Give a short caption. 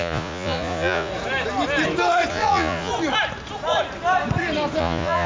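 Football players and sideline spectators shouting and calling out indistinctly during open play. Now and then a sharp thud of the ball being kicked cuts through.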